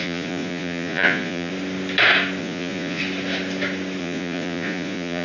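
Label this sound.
knocks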